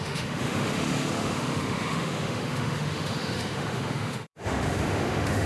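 Steady outdoor traffic and street noise, a continuous low rumble, broken by a brief gap of silence just before four and a half seconds in.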